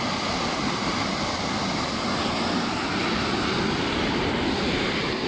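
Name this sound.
waterfall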